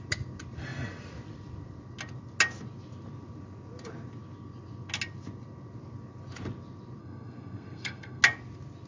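A few sharp, isolated metallic clicks, roughly two seconds apart, from a socket wrench on a long extension working the bolts of a Toyota 2AZ-FE engine's balancer shaft assembly, over a steady low hum.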